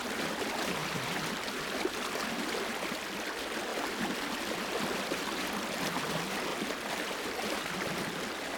river Drava, Loka - stone, water, murmur
13 December 2015, 13:47